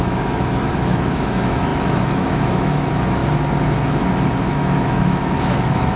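Steady drone of running engines, strongest low down, with a thin steady whine above it.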